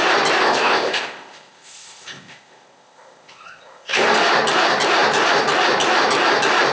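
John Deere 2550 diesel engine cranking on the starter in the cold, without glow plugs, in a slow, even chug. The cranking stops about half a second in, and after a quiet gap of about three seconds it starts again abruptly and keeps chugging.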